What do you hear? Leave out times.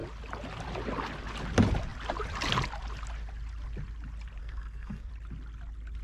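Kayak paddle strokes dipping and splashing in the water as a sit-on-top kayak is paddled along, an irregular run of splashes with a few louder ones.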